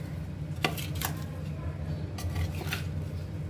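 A spoon stirring chunks of raw mango and carrot coated in ground spices in a terracotta bowl. The pieces scrape and rattle, and the spoon makes a few sharp clicks against the clay, over a steady low hum.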